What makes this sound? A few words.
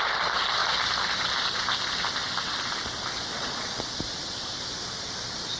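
applause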